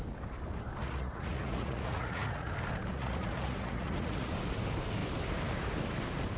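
Steady wind rushing over the microphone, airflow noise of a paraglider in flight.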